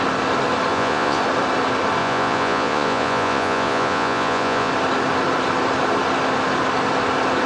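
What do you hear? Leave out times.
Colchester metal lathe running steadily with its spindle turning a steel bar: a continuous mechanical whir with a steady low hum.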